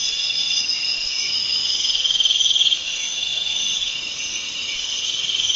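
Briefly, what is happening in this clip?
Night insects, crickets among them, trilling steadily in high chirping trains.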